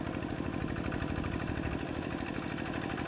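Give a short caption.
Single-cylinder diesel engine of a two-wheel walking tractor with cage wheels, running steadily with a fast, even chug as it works a flooded rice paddy.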